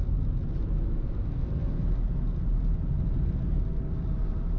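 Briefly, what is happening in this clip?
A car driving: a steady engine and road rumble, with the engine note drifting slightly up and down.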